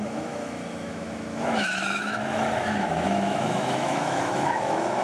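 Drag-racing V8 engines (a Pontiac Firebird Trans Am's LS1 and a Dodge Ram SRT-10's V10) revving at the starting line, then launching about one and a half seconds in with a sudden loud burst of tire noise. Both engines then accelerate hard, their pitch climbing and dipping at the gear shifts.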